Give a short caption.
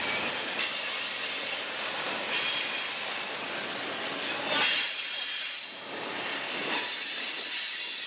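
Freight cars of a Norfolk Southern manifest train rolling past, their steel wheels squealing against the rail in high, steady tones over a continuous rumble of the passing train.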